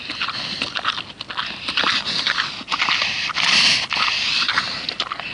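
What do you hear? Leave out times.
Wild boar grazing right at the microphone: grass tearing and crunchy chewing made of many quick, irregular clicks.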